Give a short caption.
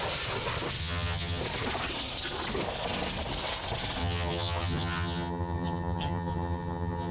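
A motor-driven machine runs steadily with a loud rushing hiss of air or spray.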